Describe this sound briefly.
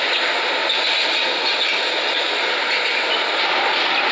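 Fiber laser cutter cutting 4.5 mm carbon steel plate.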